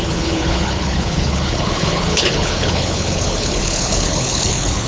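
Steady low roar of a commercial gas wok burner firing under a carbon-steel wok, with one short knock about two and a half seconds in.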